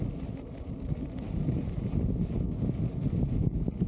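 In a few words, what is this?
wind noise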